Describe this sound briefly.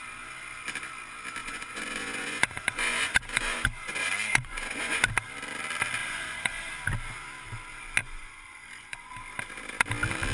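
Dirt bike engine revving up and down as the bike is ridden around a motocross track, heard from a helmet-mounted camera, with wind noise and repeated knocks from the ride.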